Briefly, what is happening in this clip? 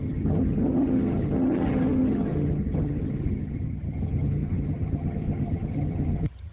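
An engine revving over and over.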